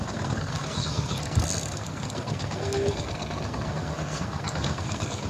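Fishing boat's engine idling with a steady low hum, with a single knock about a second in.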